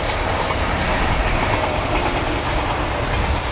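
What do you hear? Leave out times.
A long container freight train hauled by an EH500 electric locomotive rolls past close by, its wagons' wheels clattering over the rail joints in a continuous rumble.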